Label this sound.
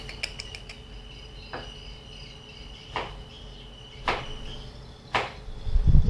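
insect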